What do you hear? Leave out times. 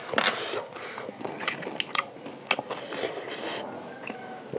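Close-miked eating of snail curry with rice by hand.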